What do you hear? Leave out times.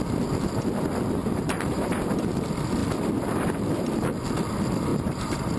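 Steady rumble of wind buffeting a handlebar-mounted GoPro Hero 2 microphone on a moving bicycle, mixed with road noise from the tyres and handlebars.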